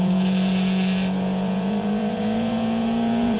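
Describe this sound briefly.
Formula Renault 2.0 race car's four-cylinder engine heard on board at racing speed. The note climbs under acceleration and drops back repeatedly.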